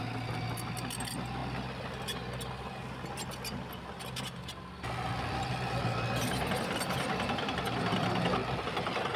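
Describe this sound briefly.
Diesel engine of heavy earthmoving machinery running under varying load, its note shifting up and down, with scattered sharp clicks and clanks.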